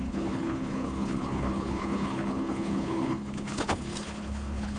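Outboard motor running steadily, pushing the boat along. Its tone shifts slightly about three and a half seconds in, and a couple of sharp knocks follow just after.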